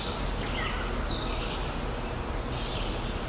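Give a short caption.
Birds chirping, many short high calls over a steady background hiss.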